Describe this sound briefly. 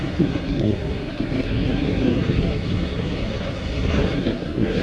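Wind rushing over the microphone and skis hissing through powder snow on a downhill run.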